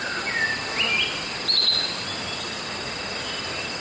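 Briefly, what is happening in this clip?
Evening rainforest ambience: cicadas stridulating in a steady high drone.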